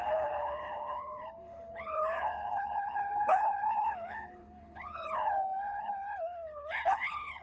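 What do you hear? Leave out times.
Two small dogs howling together, long wavering howls that overlap and rise and fall in pitch, set off by sirens.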